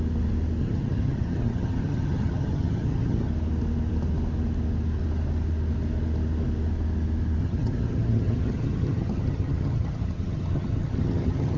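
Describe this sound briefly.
Engine and propeller of a high-wing light aircraft in flight, a loud, steady drone heard from inside the cabin.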